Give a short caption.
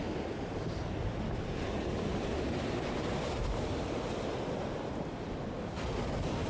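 Lake Superior waves washing steadily onto a rocky cobble shore, with wind buffeting the microphone.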